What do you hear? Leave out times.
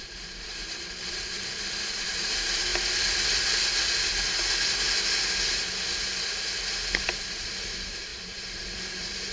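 A Porsche 911 type 996 driving at speed, its flat-six engine running beneath a rushing of wind and road noise.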